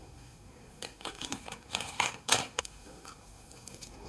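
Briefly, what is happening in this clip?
Close-miked eating sounds: a drink of juice.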